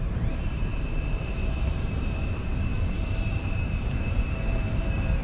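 Electric train passing, its motors giving a high whine that glides up, holds steady for about five seconds, then glides down near the end.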